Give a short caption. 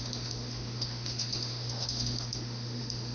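Typing on a computer keyboard.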